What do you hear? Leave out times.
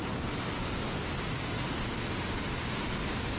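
Steady rushing noise of ocean surf mixed with wind, with no breaks or distinct events.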